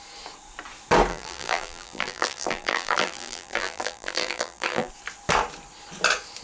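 Scattered clicks and knocks of hand tools, a table knife and a plastic bottle being picked up and handled on a tabletop. There are two louder knocks, about half a second in and a little past halfway.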